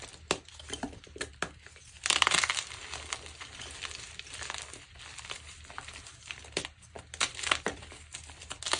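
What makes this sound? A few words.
gym chalk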